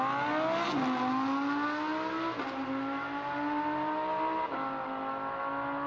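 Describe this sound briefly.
Lamborghini Huracán LP610-4's naturally aspirated V10 idling.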